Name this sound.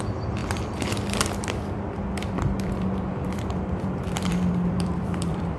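plastic bag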